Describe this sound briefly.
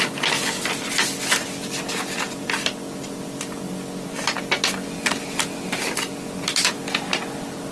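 Origami paper being handled and folded by hand: irregular crisp clicks and taps as the sheet is creased and pressed against a hard tabletop, with soft paper rustling between them. A faint steady hum runs underneath.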